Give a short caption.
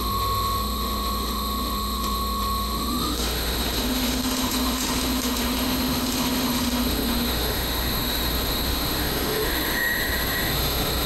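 Hacker A60-16L brushless electric motor spinning a six-blade homemade propeller, throttled up in steps.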